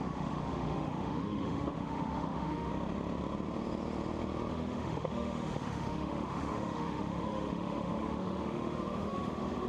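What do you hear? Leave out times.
Go-kart engine running close behind the seat.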